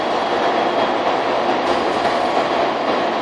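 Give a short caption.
Mercedes-Benz Citaro K city bus under way, heard from inside the passenger cabin: a steady engine and drivetrain drone with a constant whine.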